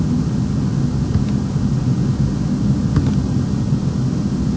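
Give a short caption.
Steady low hum of room and microphone background noise, with a few faint clicks of a computer mouse.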